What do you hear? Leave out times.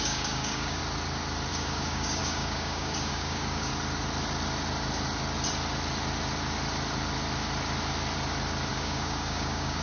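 Zero-turn riding mower's engine running steadily.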